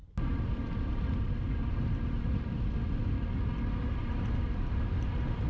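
A motor engine running steadily with a heavy low rumble. It cuts in abruptly about half a second in.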